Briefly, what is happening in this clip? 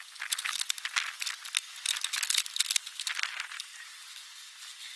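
A cloth scrubbed back and forth over the plastic of a Toyota HiAce door trim panel: a dry, scratchy rubbing in uneven strokes.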